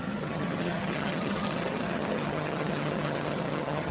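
Moto3 racing motorcycle engines running on track, a steady engine note with small rises and falls in pitch.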